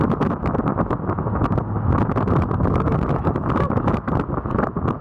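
Sport-fishing boat under way in rough sea: steady engine rumble and rushing water, with wind buffeting the microphone. Many irregular sharp clicks and taps sound throughout.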